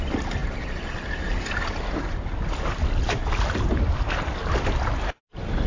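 Wind buffeting the microphone and water sloshing against a kayak hull on choppy sea, with a few light clicks and knocks. The sound cuts out completely for a moment near the end.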